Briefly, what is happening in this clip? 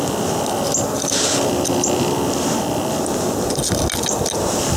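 An arrow being picked up off gravelly dirt by hand.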